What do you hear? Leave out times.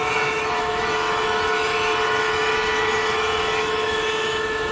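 Several vehicle horns honking in traffic, overlapping and held long.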